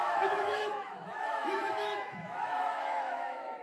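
A crowd of teenagers singing and shouting a party sing-along together, loud, in three long held phrases. The voices break off just before the end.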